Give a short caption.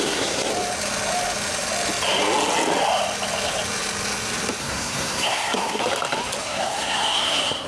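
Small battery-driven motor of an infrared remote-controlled Beyblade top (IR Control Galaxy Pegasus) running as it spins in a plastic stadium, a steady whir, with voices over it.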